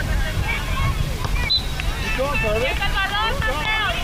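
Distant voices of players and spectators calling out across the field, high-pitched and overlapping, picking up a little past halfway, over a steady low wind rumble on the microphone.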